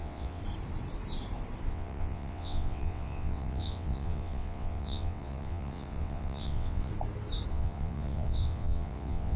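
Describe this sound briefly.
Small birds chirping: many short, high chirps in quick runs, over a low steady hum.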